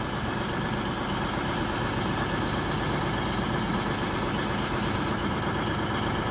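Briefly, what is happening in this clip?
CrossCountry diesel multiple unit standing at the platform with its underfloor diesel engines idling in a steady low hum.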